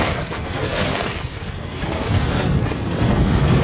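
Wind rushing over the microphone while skiing downhill, with skis hissing through the snow in surges as they turn.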